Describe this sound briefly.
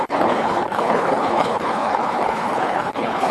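InterCity 125 HST train of Mark 3 coaches rolling past: a steady rumble and hiss of wheels on rail.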